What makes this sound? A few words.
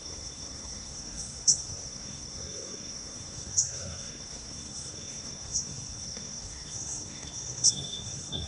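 insects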